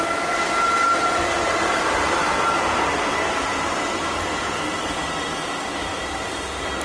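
A steady mechanical rumble and hiss with two faint, steady high whines running under it, easing slightly over the seconds.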